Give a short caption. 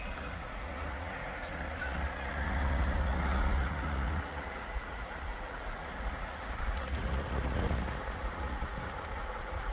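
Freightliner semi truck tractor's diesel engine running as the truck drives slowly across a field, swelling louder several times, with wind on the microphone.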